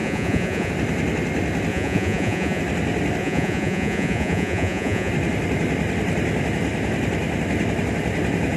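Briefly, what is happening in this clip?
An engine running steadily at an even speed, with a fast, fine low pulsing.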